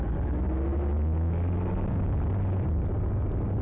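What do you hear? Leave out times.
Motorbike riding noise: a loud, steady rumble of engine and wind on the microphone, with the engine's pitch sliding up and down a little.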